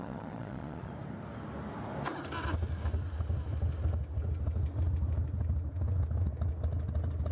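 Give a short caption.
1992 Harley-Davidson Dyna Glide's 1340 cc Evolution V-twin being started.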